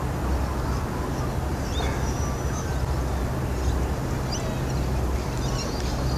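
Outdoor ambience by the water: a steady low rumble with a few faint, short bird chirps scattered through it.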